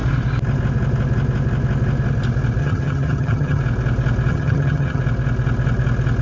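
Ute's engine idling steadily, heard from right underneath the vehicle: a loud, low drone with a fast, even pulse.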